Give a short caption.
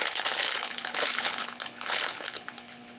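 Plastic zip-top freezer bag crinkling in several irregular bursts as it is pressed shut and kneaded to mix the marinade through the chicken inside.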